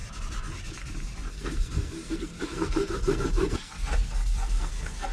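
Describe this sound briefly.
Cotton cloth rubbing and buffing Brasso metal polish over a vintage radio's plastic (not Bakelite) case, an irregular scrubbing of uneven strokes. This is the final polishing stage, after Autosol.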